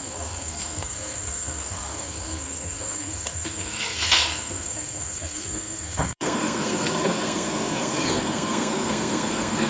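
Steady high-pitched drone of insects, with a short rustle about four seconds in.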